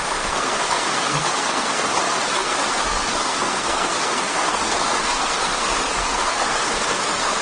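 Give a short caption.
Steady rushing noise of running water.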